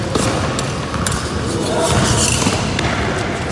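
Fencers' footwork on a hard floor: irregular thuds with a few sharp knocks scattered through, and faint voices in the background.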